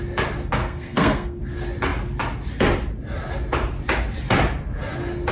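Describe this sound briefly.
Sneakered feet landing from small jumps on a hard wood-look floor.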